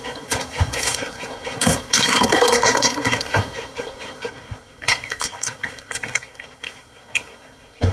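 Glass and tableware clinking on a table: a busy stretch of rattling knocks about one and a half seconds in, then a series of separate sharp clinks.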